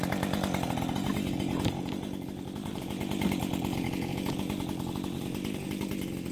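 Husqvarna 550 XP G chainsaw's two-stroke engine running steadily at idle, with no revving.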